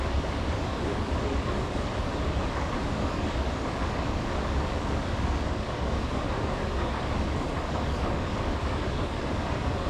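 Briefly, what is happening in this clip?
Long metro escalator running, a steady low rumble that does not change.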